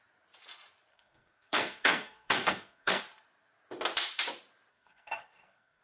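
Sharp metal knocks of a deep socket being tapped to seat a wheel on the steel axle of a Doepke Heiliner toy scraper. There are four loud knocks, then a quicker group of three and a last lighter one.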